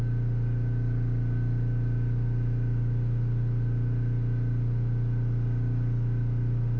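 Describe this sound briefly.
Portable generator engine running steadily under the household load, a constant low drone.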